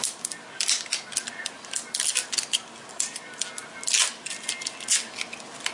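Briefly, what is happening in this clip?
Small plastic cosmetic packaging being handled.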